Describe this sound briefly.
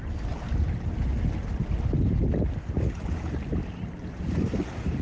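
Wind buffeting the microphone.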